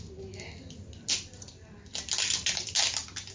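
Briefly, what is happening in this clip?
Plastic wrapping of an L.O.L. Surprise! ball crinkling and snapping in short bursts as it is peeled open by hand.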